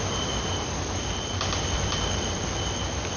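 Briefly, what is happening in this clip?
Night insects chirring: a faint, steady high-pitched trill that does not stop.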